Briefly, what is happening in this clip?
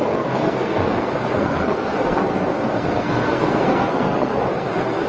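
Motorcycle on the move: steady wind rush over the microphone, with the engine's note faintly rising and falling underneath as the bike takes the curves.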